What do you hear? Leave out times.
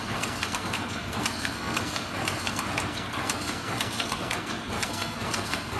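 DP-AW-1200E chicken cage wire mesh welding machine running: a continuous mechanical clatter of rapid, closely spaced knocks and clicks.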